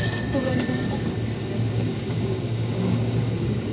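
San Francisco cable car running with a steady low drone, as the ring of its bell dies away in the first two seconds.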